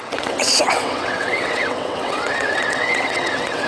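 Spinning reel being cranked to retrieve line on a fish, a thin, steady gear whine that wavers slightly with the cranking, after a brief rustle about half a second in.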